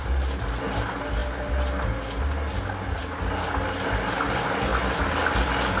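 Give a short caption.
Motorised 3D-printed filament respooler running up from a slow start: an electric gear motor driving plastic gears and a spool.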